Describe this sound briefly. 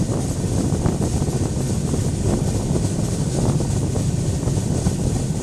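Passenger express train running on the line, heard from on board: a steady low rumble of the coach on the rails.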